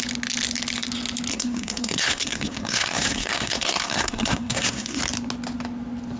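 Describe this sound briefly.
Foil wrapper of a 1991 Studio baseball card pack being torn and peeled open by hand.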